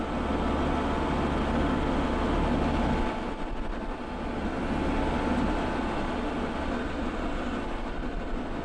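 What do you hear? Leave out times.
Kubota MX5200 tractor's diesel engine running steadily as the tractor drives with its front loader raised.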